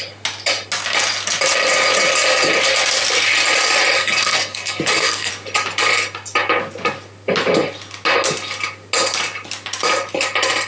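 Scrabble tiles clattering on a wooden tabletop as they are gathered up and dropped into a cloth bag. A dense rattle runs for several seconds from about half a second in, then comes a string of separate clicks as single tiles are picked up and put in.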